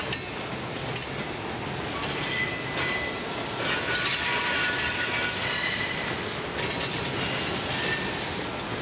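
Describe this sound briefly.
Norfolk Southern freight train rolling past, its steel wheels clattering over the rails with bursts of high-pitched wheel squeal that come and go.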